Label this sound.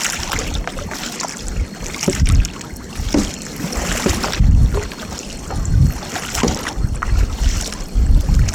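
canoe paddle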